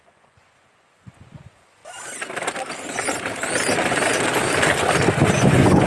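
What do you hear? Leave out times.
Plastic wheels of a child's pedal car rolling over a rough pebbly concrete lane: a rattling rumble full of small clicks.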